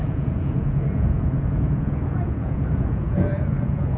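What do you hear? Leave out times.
Walt Disney World monorail running at speed, heard from inside the passenger cabin: a steady low hum and rumble from the train.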